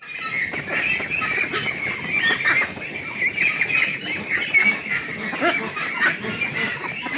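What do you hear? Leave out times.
A large flock of month-old hybrid ducklings calling over one another: a dense, unbroken chorus of high-pitched calls.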